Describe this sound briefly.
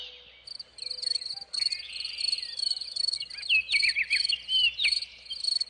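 Birds chirping in quick short calls.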